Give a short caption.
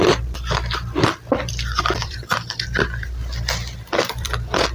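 Biting and chewing of powdery refrozen matcha ice, close to a clip-on microphone.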